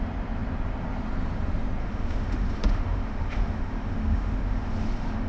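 Steady low rumble with a constant hum inside a parked car, with a few faint clicks and rustles as someone shifts on the mattress.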